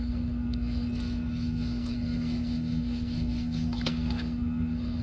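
A steady low hum, one unchanging tone held throughout, over faint background noise with a few soft ticks.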